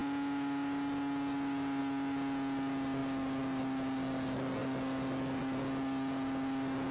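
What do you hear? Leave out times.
Multiplex PC-6 Porter model plane's electric motor and propeller running in flight, heard close from the airframe.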